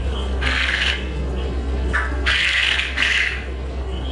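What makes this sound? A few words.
quail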